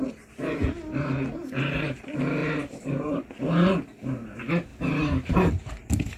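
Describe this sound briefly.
Six-week-old Pyredoodle puppies play fighting, making short puppy growls one after another.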